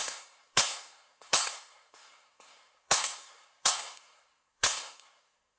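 Glock 17 9mm pistol firing seven shots at an uneven pace, from about half a second to a second and a half apart, each a sharp crack with a short echo. Two much fainter pops fall in the longer pause after the third shot.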